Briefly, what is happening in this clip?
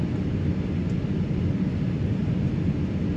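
Steady low rumble inside an Airbus A350-900's passenger cabin in flight: Rolls-Royce Trent XWB engine and airflow noise.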